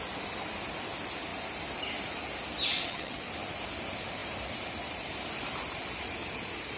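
Steady forest background hiss with one short, high, falling chirp about three seconds in.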